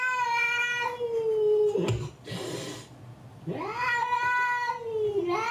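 Cat yowling: two long, drawn-out calls, each dipping in pitch as it ends, the second running straight into a short rising call near the end.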